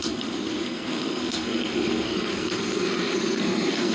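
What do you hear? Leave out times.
Model G5 tank locomotive running along the layout's track: a steady hum from its motor and wheels.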